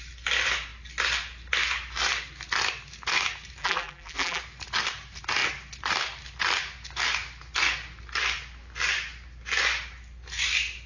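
Hand-twisted pepper grinder cracking black peppercorns, a gritty crunch with each twist, about two a second, stopping about a second before the end.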